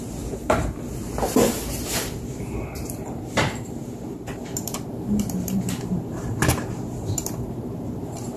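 Scattered clicks and knocks from someone working a computer's keyboard and mouse, with one louder knock a little under one and a half seconds in.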